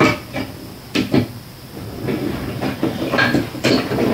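A few light clicks and knocks of toy pieces being handled on a wooden train-set table, spaced a second or two apart, with quiet room tone between them.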